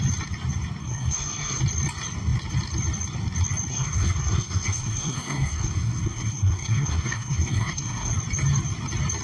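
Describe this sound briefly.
Interior ride noise of a New Flyer XN40 city bus under way: the Cummins Westport L9N natural-gas engine and Allison automatic transmission run under a steady low rumble mixed with road noise.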